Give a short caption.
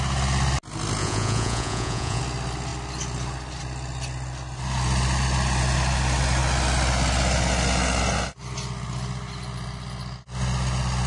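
Ursus farm tractor diesel engines running steadily under load at high revs while pulling cultivation implements through the soil. The sound breaks off abruptly several times, and the engine note shifts a little after each break.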